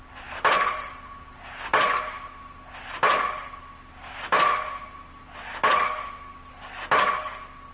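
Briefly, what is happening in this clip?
Diesel pile hammer on a crane's leader driving a precast concrete pile.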